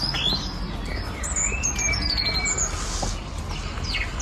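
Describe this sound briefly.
Several small birds singing and chirping: many quick high chirps and short whistled phrases overlapping, over a steady low rumble.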